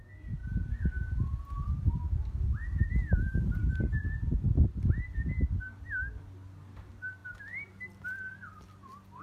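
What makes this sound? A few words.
whistling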